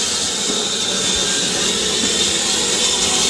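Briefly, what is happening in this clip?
Steam locomotive letting off steam: a steady, unbroken hiss.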